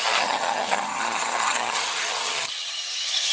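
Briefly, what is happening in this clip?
Rally cars at speed on a snowy gravel stage, their engines revving hard and dropping in pitch at each gear change, over the hiss of tyres on snow and gravel. Several separate passes are cut together, with abrupt jumps in the sound.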